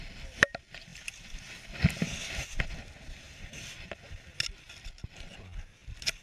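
Mountain bike rolling over a leaf-covered dirt trail: tyres crackling through dry leaves, with sharp knocks and rattles from the bike over bumps and a cluster of loud clacks near the end.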